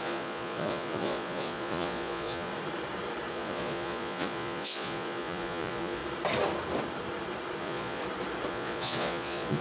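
Scattered clinks and knocks of kitchen utensils against pots and dishes, about ten in all, irregularly spaced, the loudest about six and a half seconds in.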